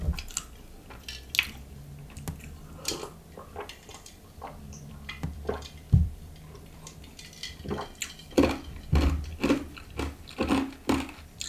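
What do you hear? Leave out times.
Close-miked chewing of a mouthful of croissant with whipped cream and coconut spread.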